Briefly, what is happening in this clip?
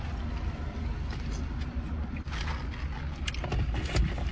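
Steady low rumble of a parked car's idling engine, heard from inside the cabin.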